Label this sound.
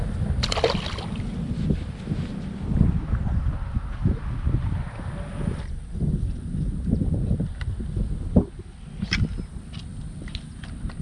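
wind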